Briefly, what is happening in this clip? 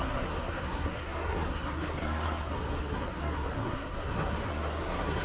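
Yamaha dirt bike engine running steadily while riding, at an even, unbroken level.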